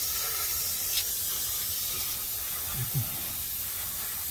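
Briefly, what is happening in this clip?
Dual-action gravity-feed airbrush spraying enamel paint: a steady hiss of air and atomised paint that stops and restarts several times as the trigger is let off between passes.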